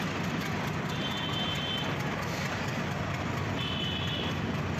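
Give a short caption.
Diesel-electric locomotive engine running steadily as the BED-30 moves slowly away through the yard.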